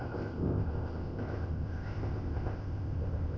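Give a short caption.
Electric commuter train running along the tracks, heard from inside the front car.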